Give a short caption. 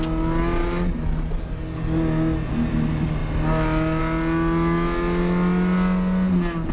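Mazda Miata's 1.6-litre four-cylinder engine heard from inside the cabin under hard driving, its pitch climbing and falling again and again as the driver accelerates, lifts and shifts gears, with steady tyre and road noise underneath.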